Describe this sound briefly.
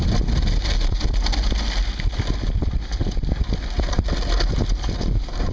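Sport-On Explorer II all-terrain handbike rolling over a dirt trail: tyres crunching over dirt and stones, the bike rattling and knocking irregularly over bumps, with wind buffeting the microphone.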